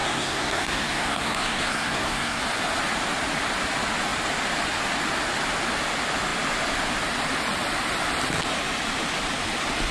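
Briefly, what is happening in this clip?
Steady rushing of a waterfall and stream, with a few light knocks scattered through it.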